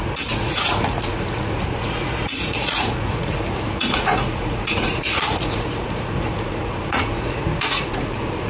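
A spatula scraping and clinking against a pan at irregular intervals as chicken in gravy is stirred, mixing in cornflour slurry to thicken it. A steady low hum runs underneath.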